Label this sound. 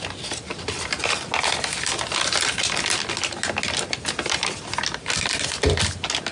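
paper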